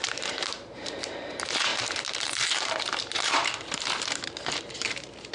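A trading-card pack's foil wrapper being torn open and crinkled by hand. A few sharp crinkles come first, then a louder, dense spell of crinkling in the middle that dies away near the end.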